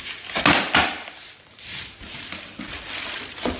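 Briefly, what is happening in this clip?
A large cardboard box being opened and unpacked, its flaps and sides scraping and knocking, with plastic wrapping rustling.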